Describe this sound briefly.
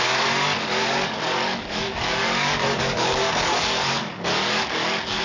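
A loud square-body Chevy pickup's engine held at high revs as its rear tyres spin in a burnout, the revs wavering up and down as it swings in circles, with a few brief dips where the throttle lifts.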